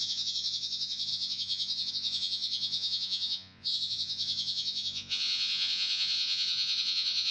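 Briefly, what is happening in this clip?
Long-tailed shrike (cendet) singing a fast, continuous stream of high chattering notes.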